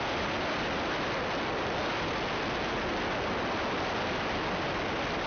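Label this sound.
wind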